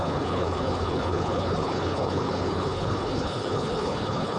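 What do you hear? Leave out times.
Off-road vehicle's engine running at low revs as it drives up a dirt trail, its pitch slowly rising and falling.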